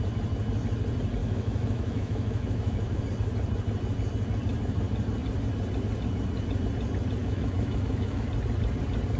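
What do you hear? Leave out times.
Panasonic NA-FD10X1HRM top-load inverter washing machine in its spin cycle, the tub spinning steadily with a low rumble.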